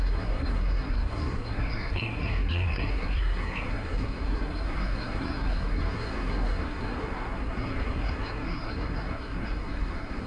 Lange Str., Hamm, Germany - noon bells
two bells competing... ambience notably quieter due to stay-at-home... beyond corona, both bells happen to be in need of repair or reset...